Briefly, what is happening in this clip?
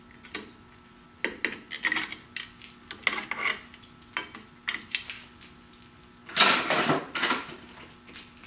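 Pliers and steel brake shoe retainer clips clicking and clinking against a drum brake's shoes and backing plate as the retainers are undone, in irregular light metallic taps.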